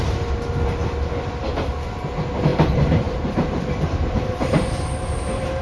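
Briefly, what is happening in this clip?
A 211 series electric multiple unit running on the rails over a steady low rumble, with scattered rail-joint clacks. A single whine rises slowly in pitch throughout as the train gathers speed.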